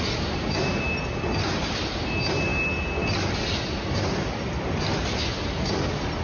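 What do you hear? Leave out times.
Plastic bag making machine running.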